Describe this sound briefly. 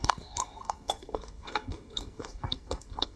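Close-miked crunching and chewing of a pink-coated ice cream bar, a dense run of crisp cracks as the coating breaks between the teeth.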